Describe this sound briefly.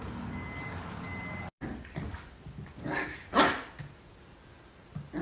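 French bulldog puppy barking and yipping at its own reflection in a mirror.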